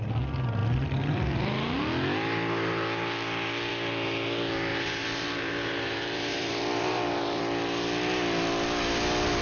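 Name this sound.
tractor engine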